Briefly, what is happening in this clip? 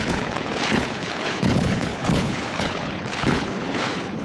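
Fireworks display: aerial shells bursting one after another with crackling.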